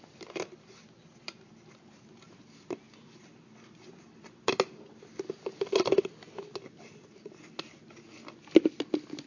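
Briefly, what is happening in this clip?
Chocolate Lab / Weimaraner mix licking and chewing crunchy peanut butter out of a large plastic jar.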